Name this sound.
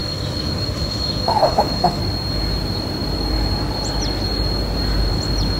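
chicken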